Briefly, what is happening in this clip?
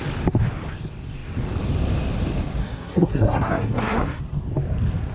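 Heavy wind rumbling over the camera microphone of a paraglider in flight. It swells and eases several times as the airflow gusts past.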